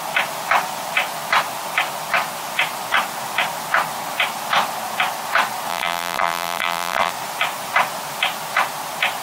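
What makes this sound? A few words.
clock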